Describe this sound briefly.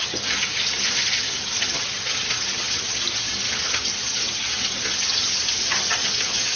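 Beef burger patties sizzling steadily in a non-stick frying pan, cooking in the fat rendered from the mince with no oil added. A few light taps come from a plastic spatula turning the patties over.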